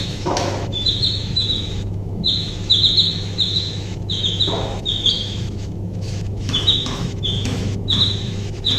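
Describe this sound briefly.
Aseel chicks peeping.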